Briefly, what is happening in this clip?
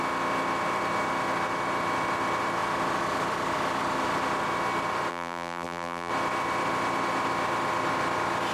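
Old-style circular sawmill running.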